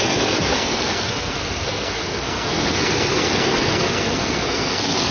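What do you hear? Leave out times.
Sea waves washing over shore rocks.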